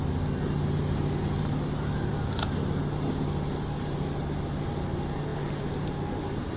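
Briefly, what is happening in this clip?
Low, steady engine hum of a passing cargo ship, slowly growing fainter as the ship moves away, with a few faint sharp ticks.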